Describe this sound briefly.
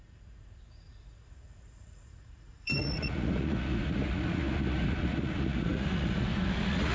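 A 5-inch FPV racing quadcopter's brushless motors and propellers.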